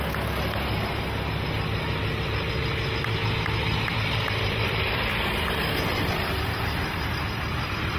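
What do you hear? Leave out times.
Vintage tractor engines running as the tractors drive past one after another, a steady low engine sound.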